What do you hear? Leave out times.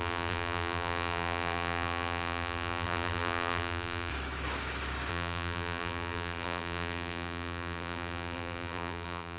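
Four-wheel-drive vibrating roller's diesel engine running with a deep rumble.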